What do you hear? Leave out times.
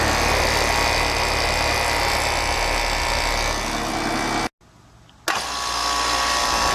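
Rheem outdoor heat pump/air-conditioner condenser unit running, its compressor and condenser fan making a loud, steady mechanical noise.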